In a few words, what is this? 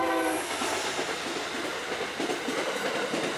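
train horn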